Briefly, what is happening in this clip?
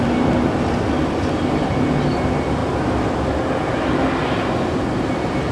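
Distant electric passenger train, an E656 locomotive with double-deck and MDVE coaches, rolling through the rail yard.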